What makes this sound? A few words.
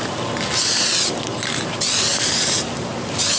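spray can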